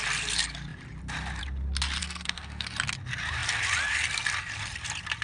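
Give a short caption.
Wet bivalve seashells being swirled by hand in water in a steel basin: water sloshing, with the shells clicking and clattering against each other and the metal.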